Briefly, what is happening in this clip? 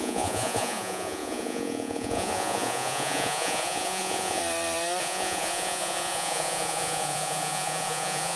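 Stihl 382 two-stroke chainsaw revving up and cutting through a sengon log.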